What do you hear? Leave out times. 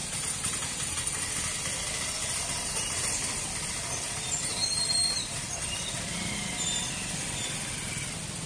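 Heavy lorry engines running slowly in mixed road traffic.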